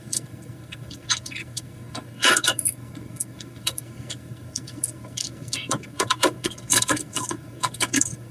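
Light scattered clicks and ticks of wire leads being worked into a screw terminal strip and tightened down, with one sharper click about two and a half seconds in and a busier run of clicks in the last few seconds. A faint low hum runs underneath.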